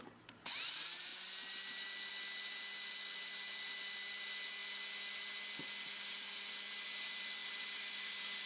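Ridgid cordless drill with a half-inch bit, boring a hole through the thin wall of a plastic storage box. The motor starts about half a second in and runs at a steady high speed with an even whine.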